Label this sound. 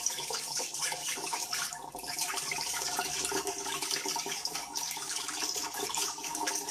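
water tap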